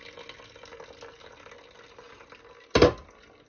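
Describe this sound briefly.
Water running steadily into a container, with a faint steady hum under it.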